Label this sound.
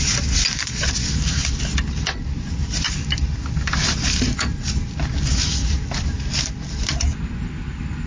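seat hardware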